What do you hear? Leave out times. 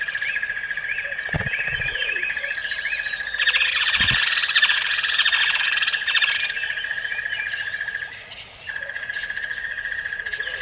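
Birds chirping and calling over a steady high-pitched tone.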